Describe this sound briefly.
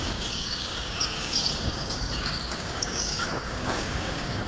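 Go-kart driven at racing speed round an indoor concrete track: steady motor and running noise, with short high-pitched tyre squeals in the corners.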